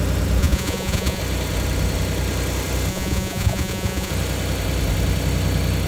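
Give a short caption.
Truck engine running steadily.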